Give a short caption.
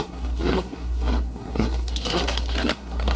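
A person biting and chewing Ritz Toasted Chips: a quick, irregular run of crisp crunches.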